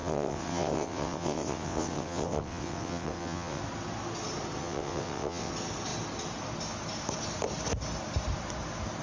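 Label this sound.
ratchet wrench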